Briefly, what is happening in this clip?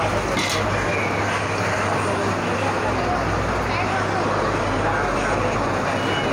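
Busy market ambience: a steady din of many indistinct voices mixed with street traffic noise.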